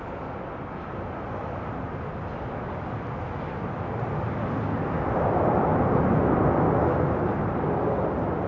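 Airbus A319's IAE V2500 jet engines running as the airliner rolls out on the runway after landing: a steady rushing jet noise that grows louder about five seconds in, then eases slightly. A short knock near the end.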